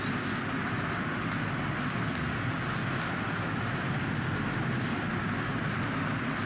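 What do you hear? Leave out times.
Chalkboard duster wiping across a blackboard in repeated soft strokes over a steady faint hiss.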